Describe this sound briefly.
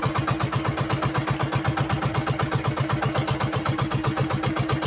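Outrigger fishing boat's engine running steadily, with a fast, even pulsing beat.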